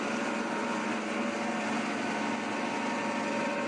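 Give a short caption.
Twin-screw extruder on a bread crumb line and its electric drive motors running: a steady mechanical hum with several held whining tones.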